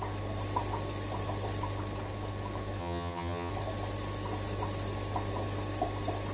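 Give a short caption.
Aquarium pump humming steadily, with many faint bubbling pops.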